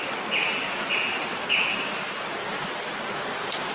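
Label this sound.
bird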